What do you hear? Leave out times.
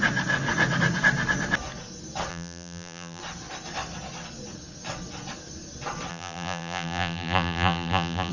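Oil pouring from a plastic jug into a cooking pot.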